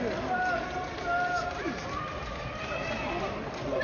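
Volleyball crowd in a large arena: many spectators' voices overlapping, calling out and chattering, with no single voice standing out.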